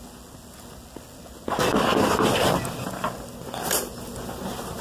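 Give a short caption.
Rustling of bedding and the knocks and clicks of a phone being handled while a small pet is grabbed by hand.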